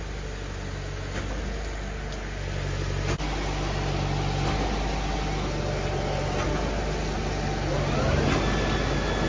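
Concrete mixer truck's engine revving up to spin the mixer drum faster, getting louder and higher in a step about three seconds in and again near the end. Speeding the drum up this way confirms the drum is empty of concrete.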